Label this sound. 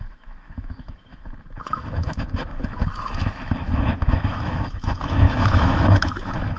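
fish splashing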